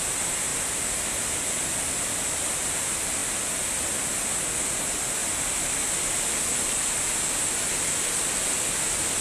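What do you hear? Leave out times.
Flood water rushing across the ground in heavy rain: a loud, steady, unbroken hiss of moving water.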